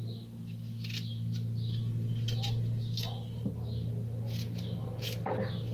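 Kitchen knife cutting peeled raw cassava into small chunks by hand: a few soft cuts and clicks, two louder ones near the end, over a steady low hum.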